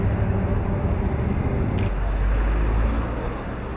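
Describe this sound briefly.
Street traffic, with a motor vehicle's engine running close by.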